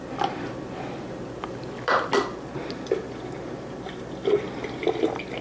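Half-and-half yogurt mixture trickling through a funnel into a glass mason jar, a faint thin pour with drips. Two sharp clicks just over one and a half seconds in are the loudest sounds, with a few lighter ticks later.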